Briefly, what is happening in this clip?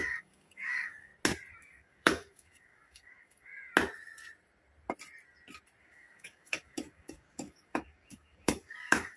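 Meat cleaver chopping through a large fish's back spines onto a block: repeated sharp chops at irregular intervals. Crows cawing again and again in the background.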